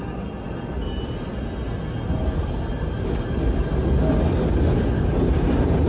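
PATH PA5 rapid-transit train running along the station platform, its rail and running noise growing louder about four seconds in.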